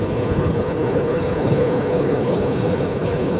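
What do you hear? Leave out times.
Airliner jet engines running at low taxi power.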